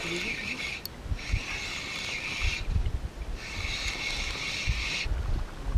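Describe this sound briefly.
Spinning reel being cranked in four short spells with pauses between them, a steady high gear whir each time, as a hooked fish is reeled in; a few dull knocks of handling sound between the spells.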